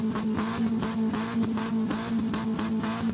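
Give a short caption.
Fiat Punto HGT's four-cylinder engine sounding through a Remus aftermarket exhaust. It is held at high revs and repeatedly lets off and climbs back.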